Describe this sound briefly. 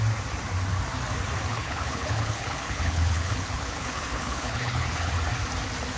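Steady hiss of water running in an outdoor fountain pool, with a low uneven rumble underneath.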